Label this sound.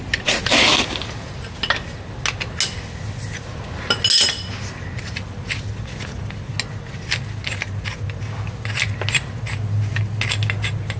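hand tools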